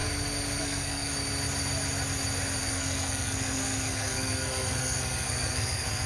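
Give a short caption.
Heavy vehicle engine running steadily with a deep, even hum.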